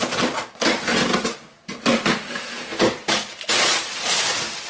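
Cardboard box flaps and contents being handled with irregular scratching and crackling, then plastic air-cushion packing crinkling steadily as it is pulled out of the box, from about three and a half seconds in.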